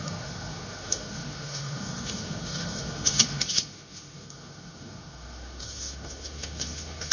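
Paper photo cards being handled and shuffled by hand: card stock sliding and flicking against card, with a few sharp clicks about three seconds in and again near the end.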